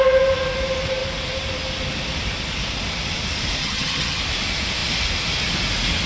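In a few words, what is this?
steam whistle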